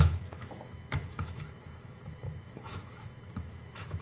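Scattered light clicks and taps of hands handling a drone's plastic shell, wiring and circuit board and picking up a small hand tool, with a short louder burst of handling noise right at the start.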